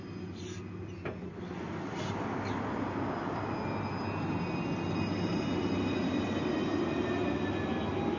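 Alstom Citadis 302 tram pulling away from the platform: a few sharp clicks, then a steady rumble of wheels on rail that swells, with the electric drive's whining tones gliding in pitch.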